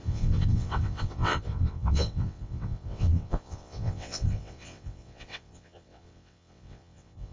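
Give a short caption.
Scattered light metal clinks and taps as curved metal hoop segments and screws are handled and fitted together.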